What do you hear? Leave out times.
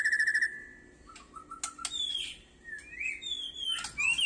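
White-rumped shama (Bornean murai batu) singing.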